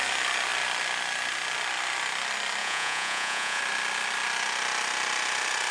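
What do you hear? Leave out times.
Reciprocating saw running steadily as its blade cuts through the wooden handle scales of a knife clamped in a vise, trimming the excess wood down to the knife's spine.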